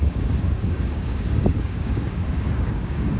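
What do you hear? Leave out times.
Freight train of covered hopper cars rolling past.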